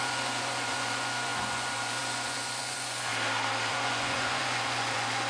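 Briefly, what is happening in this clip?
1993 Niigata HN100B horizontal machining center running, a steady hum with several steady whining tones.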